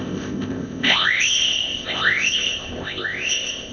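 Home fire alarm sounding its alarm tone: three rising whoops about a second apart, each sweeping up and then holding a high note, starting a little over half a second in.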